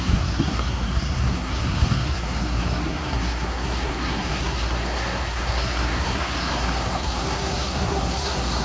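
Street ambience: a fountain's jets splashing steadily over a low, steady engine hum from traffic and machinery, with a short knock near the start.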